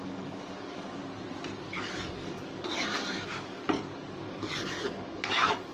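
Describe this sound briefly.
Metal spoon scraping and stirring cooked rice khichdi in a frying pan, in a series of short rasping strokes.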